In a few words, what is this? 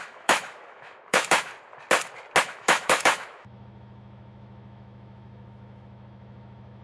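rifle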